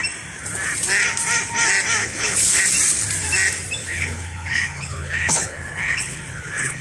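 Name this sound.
waterfowl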